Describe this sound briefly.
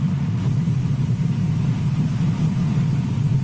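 Steady low rumble of wind buffeting the nest camera's microphone.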